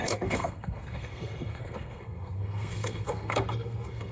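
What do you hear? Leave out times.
Plastic clicks and handling noise as hands work the tab on a Ford Escape low beam headlight bulb's wiring connector, trying to lift the clip and pull it off. There are several sharp clicks.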